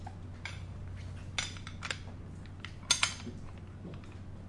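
Metal rigging gear being handled, chain and hardware clinking and clanking: a handful of sharp metallic knocks with a ringing tail, the loudest about three seconds in, over a steady low hum.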